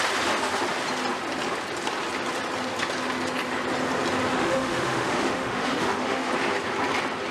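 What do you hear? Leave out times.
CAT 390F excavator with a Cat C18 diesel running at a steady working drone while its demolition crusher jaws bite and pick through concrete rubble, with irregular crunching and clattering of broken concrete and rebar.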